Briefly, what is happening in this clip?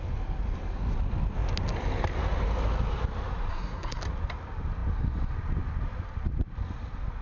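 Wind buffeting the microphone of a handlebar-mounted camera over the rumble of a road bike's tyres on tarmac.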